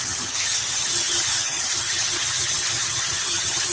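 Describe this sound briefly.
AC TIG welding arc on aluminum sheet, buzzing steadily with a hiss as the cowl seam is welded, in several stretches broken by short gaps.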